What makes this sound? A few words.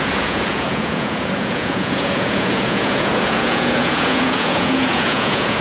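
bus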